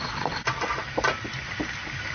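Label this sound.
mortar and pestle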